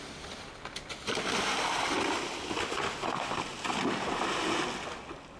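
Dry fallen leaves crunching and rustling underfoot as a person slides and runs down a leaf-covered slope. The crunching starts about a second in, with several sharp crunches, and fades near the end.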